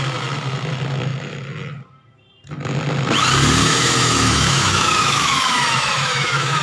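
Electric drill running with a resharpened twist bit pressed against thin galvanized steel tube: a short run of about two seconds that stops, then, about two and a half seconds in, a louder run whose whine slowly falls in pitch. The bit does not bite into the steel at all: it spins on the surface without cutting.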